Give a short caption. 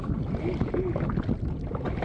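Small outrigger fishing boat's engine running steadily, with wind buffeting the microphone.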